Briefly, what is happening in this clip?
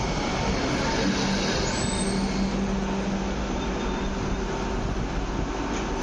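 Hong Kong MTR Light Rail CRRC Phase 5 light rail vehicle running along the platform.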